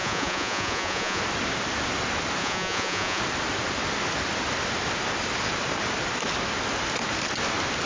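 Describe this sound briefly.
Steady rush of river water from rapids.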